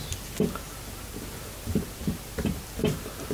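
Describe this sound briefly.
Light, irregular clicks and knocks of a screwdriver and metal parts being handled as the pistol grip's retaining screws are tightened back down on a fitted folding stock.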